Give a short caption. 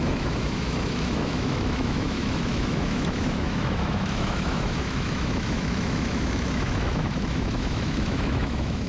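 Briggs & Stratton LO206 single-cylinder four-stroke kart engine running at racing speed, heard from the onboard camera with wind rushing over the microphone.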